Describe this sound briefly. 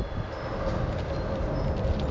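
Wind buffeting the microphone with a steady low rumble, and a few faint, high tinkles from wind chimes.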